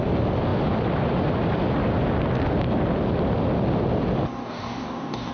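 Flood coolant spraying inside the enclosure of a Mori Seiki horizontal machining center while a 6061 aluminum part is milled: a steady, water-like wash with no clear tool tone. About four and a half seconds in it gives way to a quieter, steady hum.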